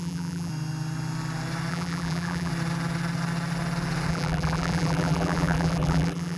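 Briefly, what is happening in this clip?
Multirotor drone's electric motors and propellers droning steadily, heard through the camera mounted on the drone.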